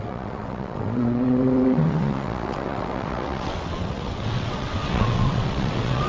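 Steady rumbling roar of wind and surf over a rough sea, with low held tones underneath and a few faint higher tones near the end.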